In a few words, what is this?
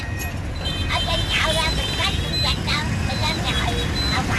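road traffic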